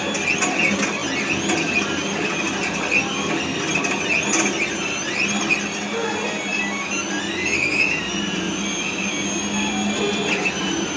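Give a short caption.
The motors of an automatic sugar painting machine drive the syrup-dispensing head across the plate, making a whine that keeps sliding up and down in pitch as the head speeds up, slows and turns. A steady low hum runs beneath it.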